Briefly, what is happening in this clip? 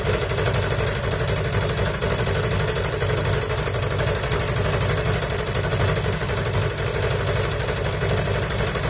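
Homemade generator, a small air-cooled petrol engine driving an induction motor used as the alternator, running steadily under about a 1.1 kW load with a steady high whine over the engine note.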